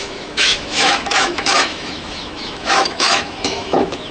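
A pencil scratching marking lines across a wooden door-frame piece against a steel try square, with the square sliding on the wood. It comes as a series of short scratchy strokes, grouped about a second in and about three seconds in.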